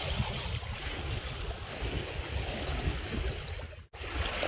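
Outdoor lakeside ambience: a steady rush of water and wind noise with uneven low rumble on the microphone, broken by a brief dropout about four seconds in.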